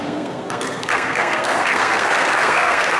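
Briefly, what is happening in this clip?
Audience applauding.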